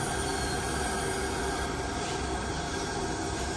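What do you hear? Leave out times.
Dental drill and suction running together.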